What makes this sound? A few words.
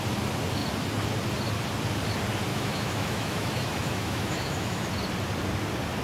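outdoor ambience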